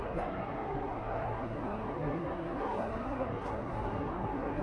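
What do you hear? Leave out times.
Steady cabin roar of a Boeing 747-8 airliner in flight, engine and airflow noise.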